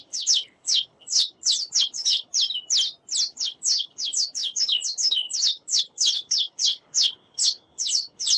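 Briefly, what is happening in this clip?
Saffron finch singing.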